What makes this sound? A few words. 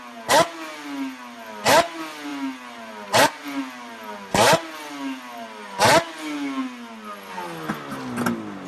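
motorcycle engine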